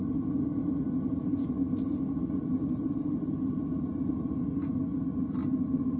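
Propane burner of a metal-melting furnace running with a steady rumble, with a few faint clinks as aluminum scrap is fed into the crucible.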